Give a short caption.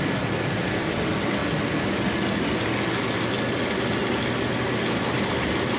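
Steady rush of flowing water from a stream or small cascade.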